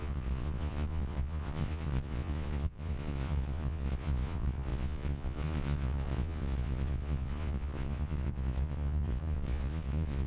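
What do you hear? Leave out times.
Wind buffeting the microphone over the steady running of a Honda CB500X motorcycle's parallel-twin engine and road noise while riding at a steady speed, heavy in low rumble.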